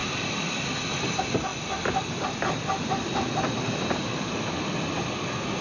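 A 10.25-inch gauge 2-4-2T steam tank locomotive and its carriages running past, with a steady hiss of steam and irregular clicks from the wheels on the track.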